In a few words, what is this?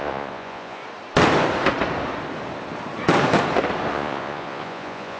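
fireworks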